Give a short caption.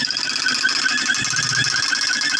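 Commodore DPS 1101 daisy wheel printer running its self-test, its print hammer striking the daisy wheel in a rapid, continuous clatter as it prints lines of the character set.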